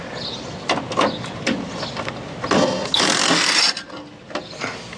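Handling noise at an outdoor AC condenser unit's sheet-metal service panel: a few sharp knocks and clicks, then a loud scrape lasting under a second a little after three seconds in.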